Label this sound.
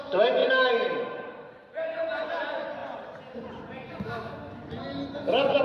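voices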